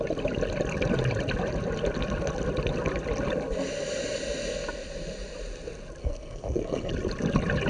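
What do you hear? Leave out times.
Scuba regulator breathing heard underwater.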